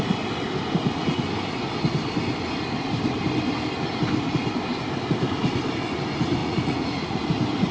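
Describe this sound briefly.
Freight container train hauled by an EF66 electric locomotive approaching and passing.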